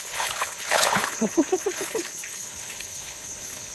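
Splashing and sloshing in shallow muddy pond water. About a second in comes a run of short, quick calls, each bending up and down.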